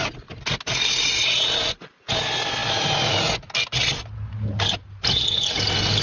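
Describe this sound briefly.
Handheld power drill boring a hole down through a garden cart's metal frame and steering axle, the motor whining in repeated spurts that stop and start many times as the bit works through the metal.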